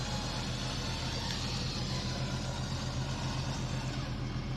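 Off-road vehicle's engine idling steadily.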